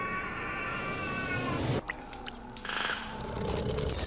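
A movie monster's long, wavering pitched cry that cuts off suddenly about two seconds in. Scattered clicks and a short hiss follow.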